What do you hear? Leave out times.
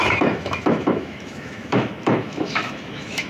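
A hammer knocking on the wooden and bamboo formwork of a concrete stair.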